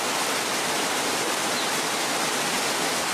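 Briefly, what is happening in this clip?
Steady rush of a fast-flowing river running over rocks.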